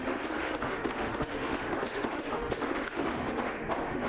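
Audience applauding: steady, dense clapping from many hands.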